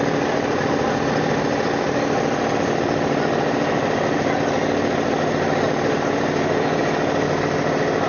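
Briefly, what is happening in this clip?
Boat engine running steadily at an even pitch, heard from on board the moving boat.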